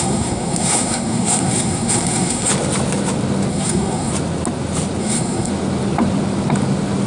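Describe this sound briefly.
Young whitetail buck walking through dry fallen leaves close by, its steps making faint, irregular crunching and rustling. A few sharper clicks stand out.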